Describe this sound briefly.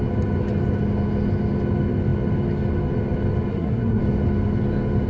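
Cabin noise of a Boeing 737 MAX 8 taxiing, its CFM LEAP-1B engines running steadily at low taxi power: a constant low rumble with several steady hum tones over it.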